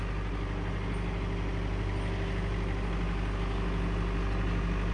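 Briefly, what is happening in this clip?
John Deere 4066R compact tractor's diesel engine running steadily as the tractor drives, towing a log splitter.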